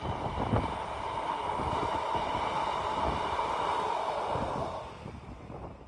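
A train running past close by, with a steady tone over the noise that fades about four and a half seconds in, and wind buffeting the microphone.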